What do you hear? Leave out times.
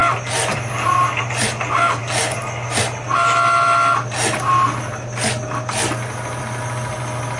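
Cricut Maker cutting machine at work, its motors whining as the carriage and mat move.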